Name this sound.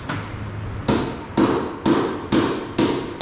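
knocks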